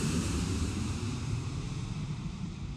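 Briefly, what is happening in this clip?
Jet airliner engine noise.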